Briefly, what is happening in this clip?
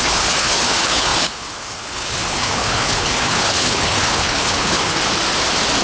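Heavy thunderstorm rain pouring steadily, a dense hiss of rain on the porch roof, yard and trees.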